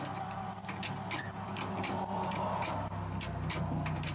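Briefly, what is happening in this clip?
The cab-tilt hydraulic pump of an LMTV military truck being worked to raise the cab.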